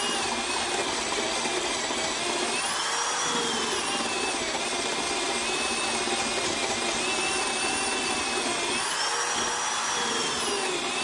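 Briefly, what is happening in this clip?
Porter Cable 7514 half-inch drill running continuously, boring a dull 1.5-inch spade bit into wood under heavy hand pressure. The motor whine rises and falls in pitch a few times as the load changes.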